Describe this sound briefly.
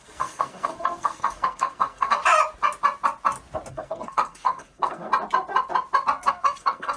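Chickens clucking in quick, busy runs, broken by a few louder squawks.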